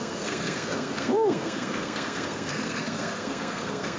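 Steady indoor shopping-mall background noise, with a short voiced "uh" about a second in.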